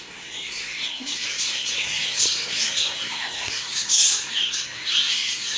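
A flock of caged budgerigars and cockatiels chirping and chattering, many high calls overlapping without a break.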